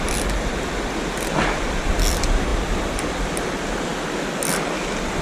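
Steady rushing outdoor noise with a strong low rumble, with a few faint, short high-pitched clicks scattered through it.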